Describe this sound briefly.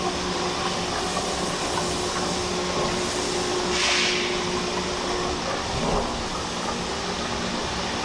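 Large industrial bowl mixer running with a steady hum as it churns fish paste.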